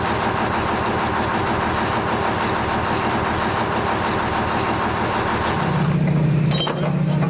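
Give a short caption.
Heavy construction machinery engine running steadily with a low hum.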